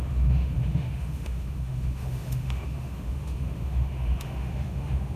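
Low, steady rumble of road noise inside the cabin of a broken-down car being towed behind a recovery truck, with a few faint clicks.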